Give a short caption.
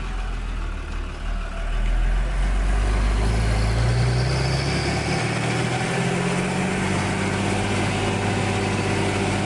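Fiatagri Winner F130 DT tractor's six-cylinder turbo-diesel engine heard from inside the cab with the front window open, running as the tractor drives across the field.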